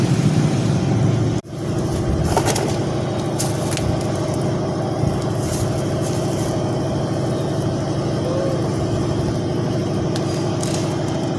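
A steady low mechanical hum runs throughout, with a brief dropout about one and a half seconds in and a few faint light clicks.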